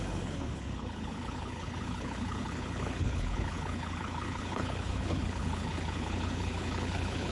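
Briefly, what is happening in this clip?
Ford Ranger PX3 driving slowly over a rough dirt 4x4 track: a steady low engine and drivetrain rumble with occasional light knocks, growing slowly louder.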